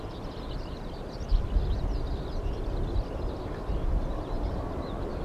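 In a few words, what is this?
jet airliner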